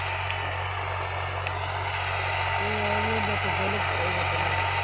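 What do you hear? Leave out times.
Farm tractor engine running steadily under load while pulling a disc harrow through field stubble. It grows steadily louder as the tractor approaches.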